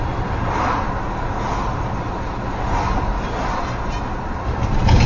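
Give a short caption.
A car driving.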